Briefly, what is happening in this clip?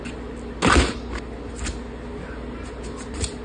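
Hands pressing a raw chicken breast into a plate of breadcrumbs.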